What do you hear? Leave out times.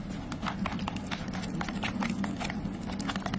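Metal fork clicking and scraping against a plastic bowl while stirring a thick mayonnaise-based sauce, with quick repeated clicks over a steady low hum.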